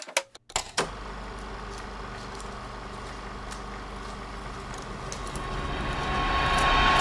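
A few sharp clicks as a DVD is set into a player's disc tray, then a steady rumbling drone that swells louder toward the end.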